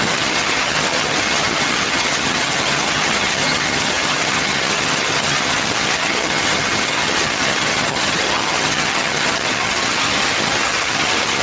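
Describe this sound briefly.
Steady rush of pool water spilling into the slatted overflow gutter at the pool edge.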